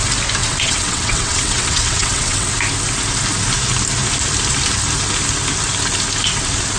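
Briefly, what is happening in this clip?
Potato bajji, gram-flour-battered potato slices, deep-frying in hot oil: a steady sizzle with scattered small pops and crackles.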